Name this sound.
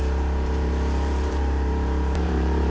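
boat engine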